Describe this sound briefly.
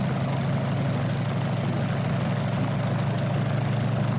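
Radial aircraft engine with propeller running on a test stand just after starting, a steady low multi-cylinder drone.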